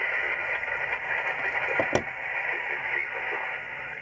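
Static hiss from a Yaesu transceiver receiving 7.128 MHz in lower sideband, with no one transmitting clearly, and one sharp crackle about two seconds in.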